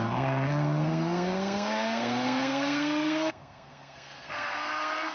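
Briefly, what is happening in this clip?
Historic rear-wheel-drive rally cars driven hard on a tarmac stage. Their engines rev up and drop back with throttle and gear changes, and tyres squeal through the bends.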